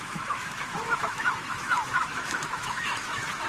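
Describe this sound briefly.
A large flock of broiler chickens calling together: a dense, unbroken chatter of many short overlapping clucks and cheeps.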